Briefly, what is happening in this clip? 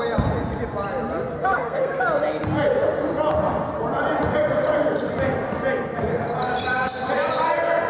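Indoor basketball game: a ball bouncing on a hardwood court, short high sneaker squeaks and overlapping shouts and chatter from players and spectators, echoing in a large gym.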